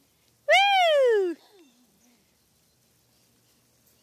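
A single high-pitched, excited vocal squeal, like an 'ooh!', about a second in. It rises and then falls in pitch and lasts under a second.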